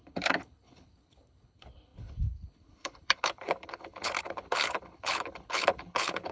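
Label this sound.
ratchet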